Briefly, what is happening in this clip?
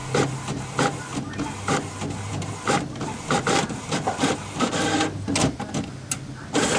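HP Officejet Pro L7580 inkjet printer printing pages: a steady mechanical hum with frequent, irregular clicks and clacks from the print-head carriage and paper feed.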